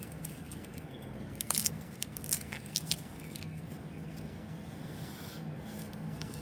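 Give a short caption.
Dry bamboo leaves and stalks crackling and scraping as someone pushes through a dense bamboo grove over a thick layer of fallen leaves.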